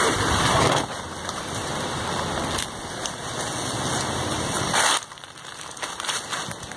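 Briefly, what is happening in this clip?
Dry leaf litter crackling and rustling as it is trodden and disturbed.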